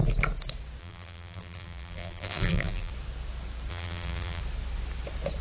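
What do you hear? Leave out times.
Recording made 17 m underground.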